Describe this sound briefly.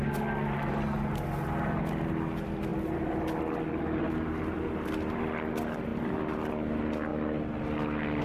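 Propeller aircraft engine droning overhead, a steady multi-tone drone whose pitch shifts slowly as it passes.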